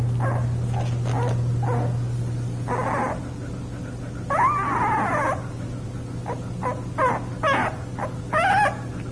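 Nine-day-old puppies whimpering and squeaking: a string of short squeaks, a longer whine about four and a half seconds in that rises and falls in pitch, and a few more short squeaks near the end, over a steady low hum.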